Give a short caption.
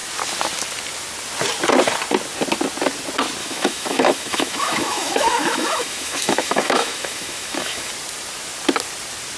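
Dry twigs snapping and being laid as kindling in a metal fire ring: a dozen or so sharp cracks at uneven gaps.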